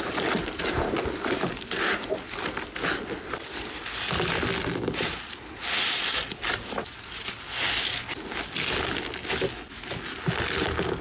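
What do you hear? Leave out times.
Wet, soap-soaked foam sponges squeezed and pressed by gloved hands in a tray of sudsy water.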